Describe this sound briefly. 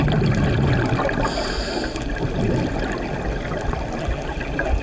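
Scuba diver breathing through a regulator underwater.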